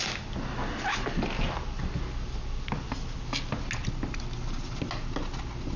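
A cat crunching dry food: faint, irregular crunches and clicks, a few a second.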